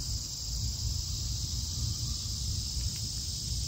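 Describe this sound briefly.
Steady high-pitched insect chorus over a low rumble.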